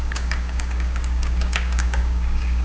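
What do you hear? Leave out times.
Computer keyboard keys clicking in an irregular run as a username and password are typed in, over a steady low electrical hum.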